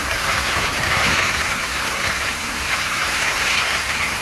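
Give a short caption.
Yamaha VX1100 jet ski's four-stroke engine running steadily at towing speed, mixed with the rush and spray of its wake.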